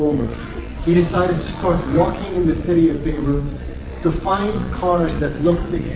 Bildmuseet. Umeå.
Passing artist talk/tour